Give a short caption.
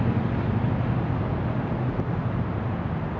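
Narrow-gauge 2-6-2 steam locomotive and its train running, a steady rumble with a low hum underneath.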